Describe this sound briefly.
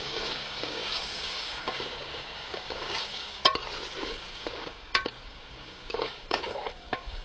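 Steel ladle stirring a masala that is sizzling and bubbling in an aluminium pot over a wood fire, knocking and scraping against the pot with sharp clinks.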